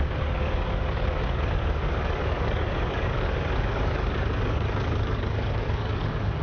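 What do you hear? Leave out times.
A row of Volvo BM diesel tractor engines idling together, a steady low running sound with no break.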